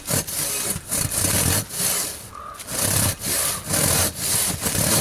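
Silky Katanaboy 650 folding saw cutting through a log on the ground, the long blade rasping through the wood in a steady series of back-and-forth strokes, with a short pause about halfway through.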